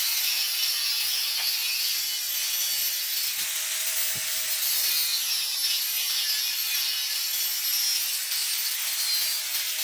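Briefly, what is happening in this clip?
Angle grinder with a cut-off disc cutting a slot into a steel pipe.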